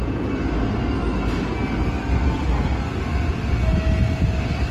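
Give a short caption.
Hanshin 5700 series electric train arriving along the platform: a rumble of wheels on the rails that grows louder as it comes close, with a thin steady whine over it.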